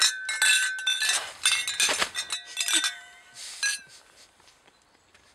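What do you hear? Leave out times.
Crystal stemmed glasses clinking together again and again in a toast, each clink ringing on with a clear tone.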